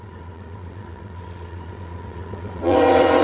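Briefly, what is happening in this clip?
An approaching Canadian National GE ET44AC diesel locomotive, its low rumble building steadily as it nears.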